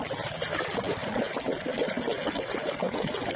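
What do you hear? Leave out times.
A hand swishing and scrubbing toy trucks in a basin of muddy, soapy water: a steady run of small splashes, sloshing and dripping, beginning a moment in.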